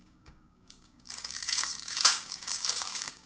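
A plastic trading-card pack wrapper crinkling as it is torn open and pulled off the cards, a run of crackling starting about a second in.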